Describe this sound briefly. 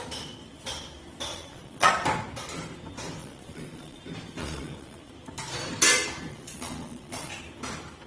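Irregular metallic clinks and taps of the fridge's copper drain-line tubing being handled and worked by hand at the compressor.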